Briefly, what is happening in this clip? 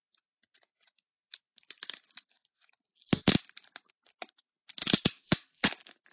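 Plastic bag crinkling and rustling as a trading card in a rigid plastic toploader is worked out of it, with scattered light clicks of the hard plastic.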